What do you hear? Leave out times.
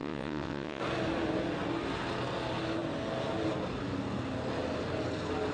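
Engines of several sport-class race trucks running at racing speed as the pack goes around the oval.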